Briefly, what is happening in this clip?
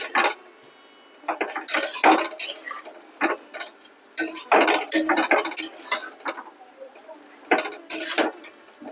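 Steel spatula scraping and clinking against a metal kadai while pumpkin stems and potatoes are stirred and tossed with the freshly added spice paste and turmeric, in irregular strokes with short pauses.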